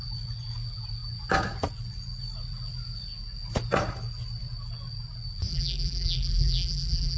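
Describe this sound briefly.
Steady high-pitched insect buzzing.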